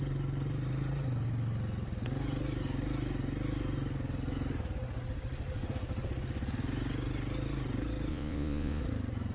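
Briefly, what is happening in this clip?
Honda CRF230F dirt bike's single-cylinder four-stroke engine running on a trail ride.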